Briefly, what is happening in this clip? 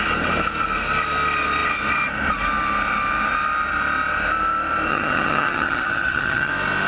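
Race car engine heard from inside the cockpit at racing speed.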